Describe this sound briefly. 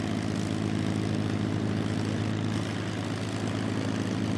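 P-51 Mustang's Merlin V-12 piston engine idling with a steady hum.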